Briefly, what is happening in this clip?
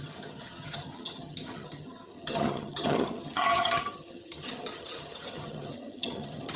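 A metal skimmer clinking and scraping against an aluminium kadhai as fried pakoras are lifted out of the oil.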